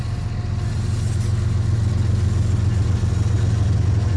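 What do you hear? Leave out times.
Diesel locomotive approaching.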